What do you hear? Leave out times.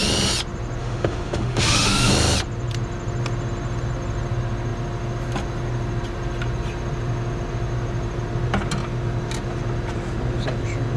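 Cordless drill/driver run in two short bursts, each motor whine rising in pitch as it spins up, working the screws at a GFCI receptacle's weatherproof cover. A steady hum carries on underneath, with a few faint clicks.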